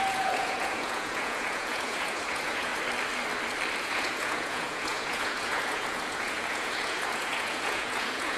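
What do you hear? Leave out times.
Audience applauding steadily and without a break.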